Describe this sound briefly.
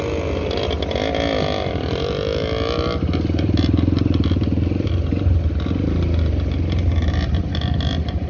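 Motorcycle engines running as a group of bikes rides together.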